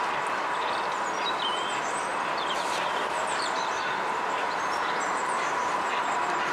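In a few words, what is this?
birds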